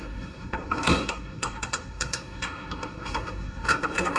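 Small metal clicks and taps as a nut and washer are started by hand on a truck's shock extension bolt, a few apart at first and a quicker cluster near the end.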